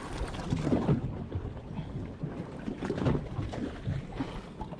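Hooked longtail tuna thrashing and splashing at the surface beside a boat as it is gaffed, with a few sharper splashes about a second in and about three seconds in, over a steady low rumble of boat and wind.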